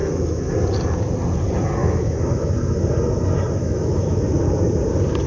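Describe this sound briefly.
Steady low rumble of wind buffeting the microphone.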